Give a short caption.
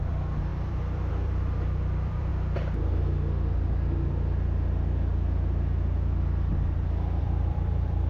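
High-pressure drain jetter running steadily.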